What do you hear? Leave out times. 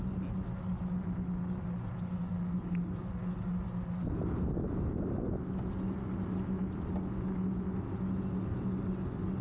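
Moped engine running at a steady speed, a constant low hum.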